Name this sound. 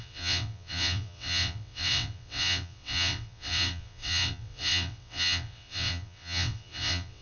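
hand file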